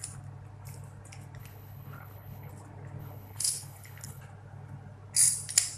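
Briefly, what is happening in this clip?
Metal clinks and clicks from a rubber-wrapped friction-drive spindle and its freewheel sprocket being handled.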